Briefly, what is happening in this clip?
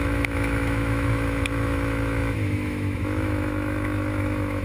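Quad (ATV) engine running under throttle from the rider's seat, its pitch stepping up and down several times with throttle and gear changes. Short knocks and clatter from the machine on the wet, rough trail.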